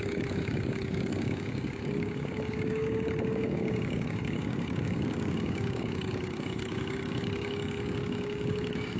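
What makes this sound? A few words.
tractor engine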